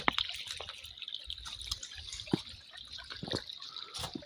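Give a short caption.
Small shallow stream trickling over stones, with irregular drips and plops.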